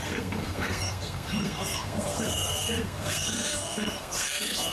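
A nursing sow grunting in an even rhythm, about two low grunts a second, while her piglets squeal and squabble at the teats. The loudest outburst of piglet squealing comes near the end.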